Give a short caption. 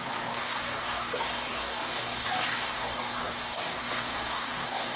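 Steady bubbling and fizzing of water from the air-stone bubble curtains in a large goldfish aquarium, with a low steady hum underneath.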